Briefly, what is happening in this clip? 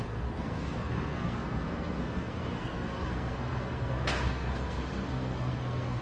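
Steady hum of road traffic from the street below.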